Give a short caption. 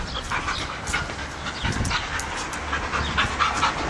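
Two dogs, a Siberian husky and a German Shepherd mix, play-wrestling at close range, panting and scuffling.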